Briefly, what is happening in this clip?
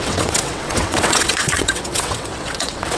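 Dry dead twigs snapped by hand off the lower trunks of conifer trees: an irregular run of sharp cracks and crackles, with rustling of the gathered bundle in between.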